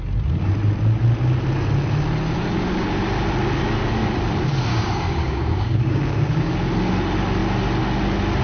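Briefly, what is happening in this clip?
2001 Ford Powerstroke 7.3L V8 turbodiesel accelerating hard from a stop, heard from under the hood beside the air cleaner.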